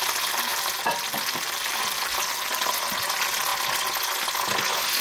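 Hot castor oil sizzling and crackling in a glass bowl around fried avocado seed pieces and freshly added aloe vera gel, with one sharper pop about a second in.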